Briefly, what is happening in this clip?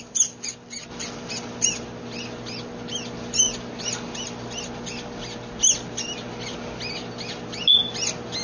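Fuzzy rat pups squeaking over and over in short high-pitched distress squeaks while a corn snake seizes and constricts them, over a steady low hum.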